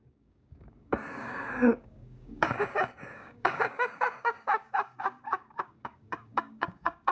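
A person laughing in quick, even pulses of about four or five a second. Near the start there is a short pause, then two longer breathy sounds, before the pulses of laughter pick up again.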